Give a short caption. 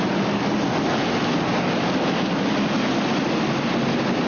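Stock car engines running on a short oval track: a steady, loud drone of several cars together, with engine notes rising and falling as cars pass.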